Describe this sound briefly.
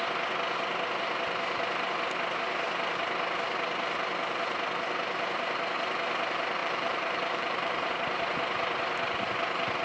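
Diesel engines of parked fire engines running steadily.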